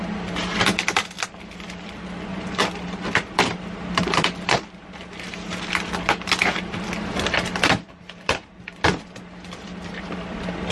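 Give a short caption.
Packing tape being cut and ripped off a cardboard shipping box, in irregular sharp tearing scrapes, with cardboard flaps rubbing as they are pried open.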